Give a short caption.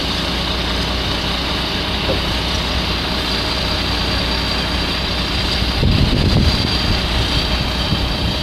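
Diesel work truck engine idling steadily.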